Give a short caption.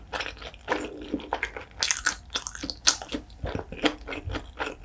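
Close-miked wet chewing and lip smacking of soy-marinated raw shrimp.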